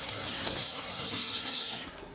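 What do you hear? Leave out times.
Wooden transport crates handled and shoved onto a truck's metal flatbed: a few sharp knocks.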